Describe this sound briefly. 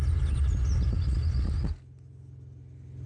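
Truck engine idling, heard inside the cab as a steady low rumble, with a few faint clicks.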